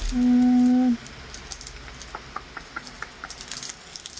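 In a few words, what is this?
human voice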